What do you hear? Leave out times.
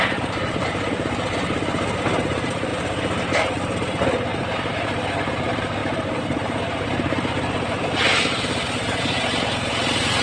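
Homemade circular sawmill ripping a log lengthwise into boards: the blade cuts through the wood with a steady, noisy rasp over the machine's running hum.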